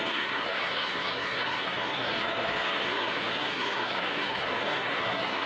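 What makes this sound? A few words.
gas torch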